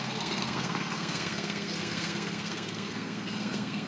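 Riding lawn mower's small engine running steadily, heard faintly, with a brief click right at the start.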